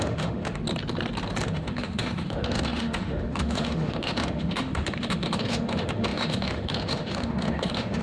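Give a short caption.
Clay poker chips clicking together as they are riffled and handled at the table, a quiet, dense run of irregular clicks.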